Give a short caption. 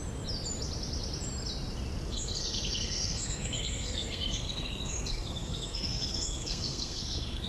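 Small birds singing continuously, with overlapping high chirps and rapid trills, over a steady low background rumble.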